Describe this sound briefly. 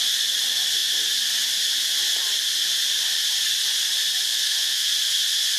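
Steady, unbroken high-pitched chorus of insects droning, with faint scattered lower sounds underneath.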